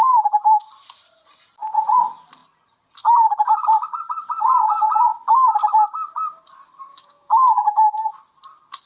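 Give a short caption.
Zebra doves (perkutut) singing their short cooing phrases over and over, several birds taking turns. Each phrase ends in a falling note.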